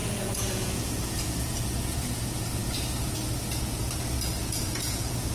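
Metal tongs and utensils clicking now and then against dishes and a tabletop barbecue grill, over a steady low hum and faint sizzling of meat cooking.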